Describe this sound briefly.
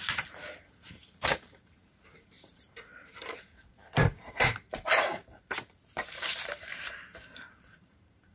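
Sheets of paper being handled: rustling and sliding, with scattered light knocks and taps on the craft table.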